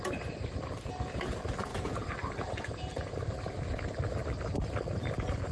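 Curry simmering at a boil in a metal pot over a wood fire: a steady bubbling with scattered small clicks, and one sharp tap about four and a half seconds in.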